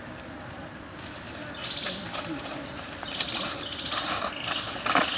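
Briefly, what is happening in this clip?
Birds chirping.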